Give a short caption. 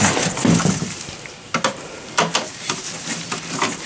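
Phillips screwdriver working the power supply's rear screws out of a steel PC case: faint irregular clicking and scraping of the bit in the screw heads and gloved hands on the metal chassis.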